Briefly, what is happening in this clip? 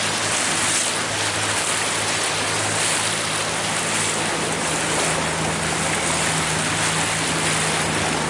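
Water rushing past the hull of a moving motorboat, with wind buffeting the microphone and a steady low engine drone underneath. The sound cuts out abruptly for a moment a few times.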